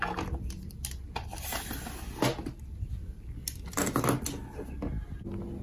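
Pens and metal binder clips clattering in a small plastic desk drawer as a hand rummages through it. A single sharp knock comes about two and a half seconds in, then a cluster of light clacks around four seconds in as pencils and a drawing compass are laid on the desk.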